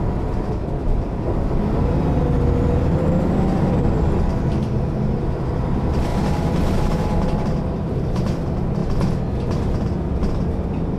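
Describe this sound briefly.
MAN NG 262 articulated city bus's diesel engine idling steadily while the bus stands still.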